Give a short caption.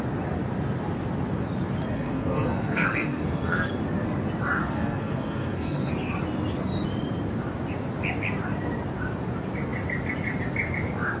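Naked-faced spiderhunter calling: short, sharp notes come in scattered clusters with gaps between them. Under the calls runs a steady low rumble of city noise and a constant thin high-pitched tone.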